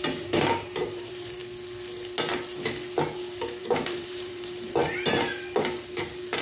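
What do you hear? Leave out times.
Sliced onions sizzling in hot cooking oil in a nonstick pan, with a spatula repeatedly scraping and tapping the pan as they are stirred.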